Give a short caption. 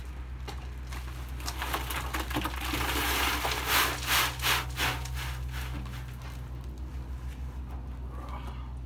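Dirt and stones pouring out of a tipped wheelbarrow into a hole.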